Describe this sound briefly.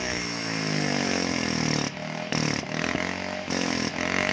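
Yamaha Fino 125 scooter's single-cylinder four-stroke engine running through its hollowed-out (bobok) muffler, revved up and down again and again.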